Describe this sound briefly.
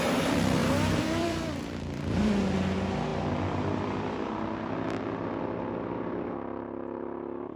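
Two nitro-burning Top Fuel drag motorcycles at full throttle down the strip. The engine noise is loudest just after launch.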